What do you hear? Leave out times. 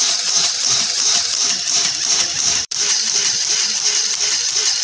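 Motor-driven Lego Technic gun mechanism running: plastic gears, a wheel and a crank-driven lever clattering in a fast, even rattle of clicks.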